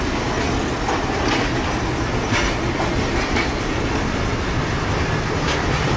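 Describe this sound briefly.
Railroad passenger coaches and a caboose rolling past at close range: a steady rumble of steel wheels on rail.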